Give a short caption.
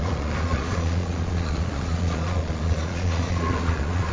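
A freight train's tank cars and covered hopper cars rolling past: steel wheels running steadily on the rails in a continuous low rumble.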